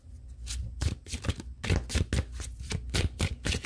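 A deck of tarot cards being shuffled by hand: after a quiet moment, a quick, irregular run of card flicks and snaps, several a second.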